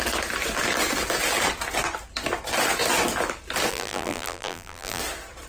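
A paper bag crinkling and rustling as it is pulled open by hand, in irregular crackles that die away near the end.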